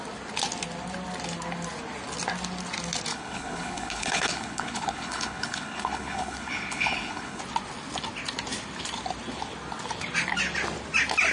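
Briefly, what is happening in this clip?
Nine-month-old Rottweiler gnawing a raw pork bone.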